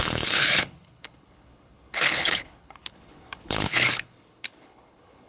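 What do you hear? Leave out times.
Cordless impact wrenches hammering on a car's wheel nuts in four short bursts.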